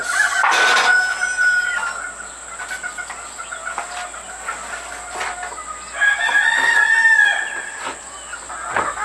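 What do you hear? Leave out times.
Chickens calling.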